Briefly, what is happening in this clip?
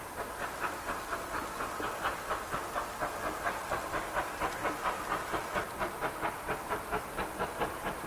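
Steam locomotive working hard with a steady rhythm of chuffing exhaust beats, growing steadily louder as it approaches.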